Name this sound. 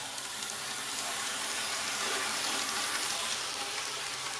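model train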